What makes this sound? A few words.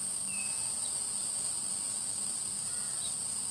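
insects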